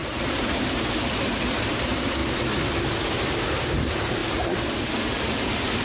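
Waterfall cascading down a rock face close by, a steady loud rush of falling water. A brief low thump about three and a half seconds in.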